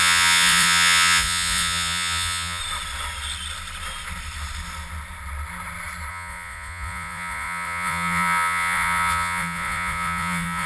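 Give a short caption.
Mitsubishi Lancer Ralliart driving on a snow-covered ice road, heard from a camera mounted on the outside of the car: a steady rush of wind and tyre noise over a low engine drone.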